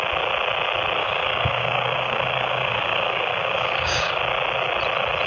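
Steady engine idling noise heard from inside a car's cabin, an even rushing sound with a faint low hum that comes and goes.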